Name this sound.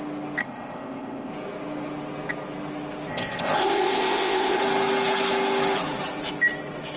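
ATM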